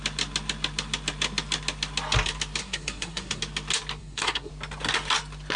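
Teac CX-210 cassette deck's tape transport clicking rapidly and evenly, about six clicks a second, over a steady hum: a fault noise it makes only with a tape loaded. About two seconds in there is a single thump, then scattered, irregular clicks and knocks.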